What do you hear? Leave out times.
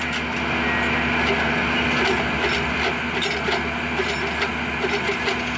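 Rail-mounted track maintenance machine used for tie replacement.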